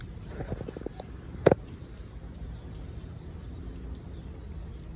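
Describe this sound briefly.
Steady low outdoor background noise with a few faint, high bird chirps.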